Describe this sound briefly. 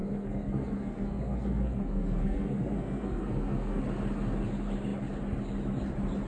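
Ocean waves breaking, a steady rushing noise with a low steady hum beneath it, which cuts off suddenly.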